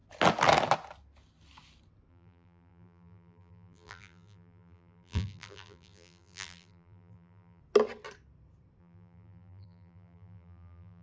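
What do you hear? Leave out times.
Hard plastic toy boxes clacking and clicking as they are handled.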